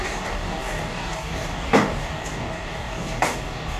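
Two sharp knocks about a second and a half apart as FRP fibreglass scaffold cross braces are clamped onto the H-frame, with a few fainter ticks over a steady background hum.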